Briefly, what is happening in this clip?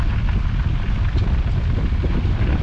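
Steady rumbling noise of wind buffeting the microphone, with water splashing in a boat's flooded fish hold as a large grouper is held in it.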